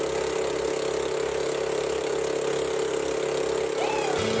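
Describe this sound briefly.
Engine of an outrigger fishing boat running at a steady cruising speed, a loud even drone.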